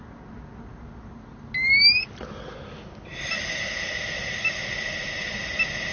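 Intoxalock ignition interlock breathalyzer giving a short rising beep, its prompt to blow. From about two and a half seconds in, a breath is blown steadily through its mouthpiece, a rush of air under a steady high tone.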